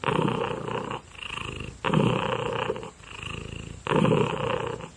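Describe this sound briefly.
Turkish Angora cat purring.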